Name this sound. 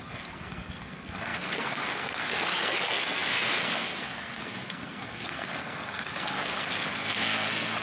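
water splashing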